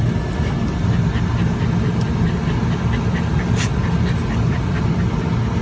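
A dog panting with quick, faint breaths over the steady low rumble of a Chevrolet Astro van's engine. There is one sharp click about three and a half seconds in.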